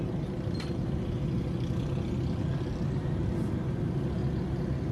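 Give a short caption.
A steady low rumble with a constant hum running under it, and a few faint clicks scattered through.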